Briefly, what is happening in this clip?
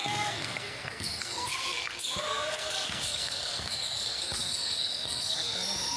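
A basketball being dribbled on a hardwood gym floor during live play, with players and spectators shouting, all echoing in a large gymnasium.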